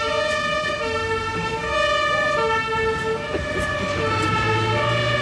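Fire engine's two-tone siren, switching back and forth between a lower and a higher note every half second or so.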